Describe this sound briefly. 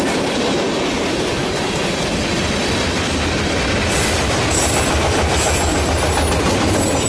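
Freight cars of a mixed manifest train, tank cars, boxcars and autoracks, rolling steadily past: a continuous rumble with the clatter of steel wheels on rail.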